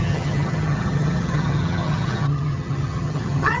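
Street traffic noise: a steady low rumble of passing motor vehicles, easing a little about two and a half seconds in.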